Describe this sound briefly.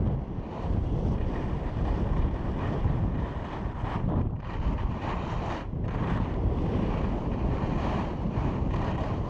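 Heavy wind buffeting an action camera's microphone as a skier runs fast downhill, mixed with the hiss of skis sliding on packed snow; the noise dips briefly a few times.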